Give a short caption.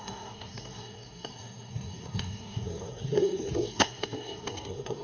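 Crickets chirping steadily, with several short held voice-like notes and a few sharp clicks or knocks.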